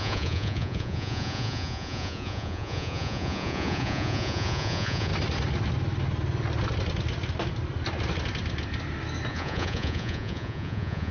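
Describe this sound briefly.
Small horizontal single-cylinder step-through motorcycle engine running on butane gas fed from a camping-gas canister, ticking over with a rapid low beat.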